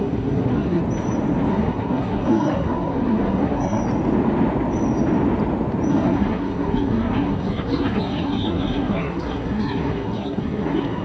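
Steady rushing noise of rain and road traffic. Over it a bird repeats a short, high chirp about every second and a half, then from about six and a half seconds in several birds chirp in a quick, varied flurry.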